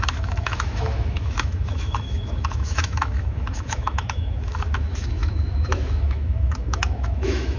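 Irregular light clicks and taps, several a second, over a steady low hum.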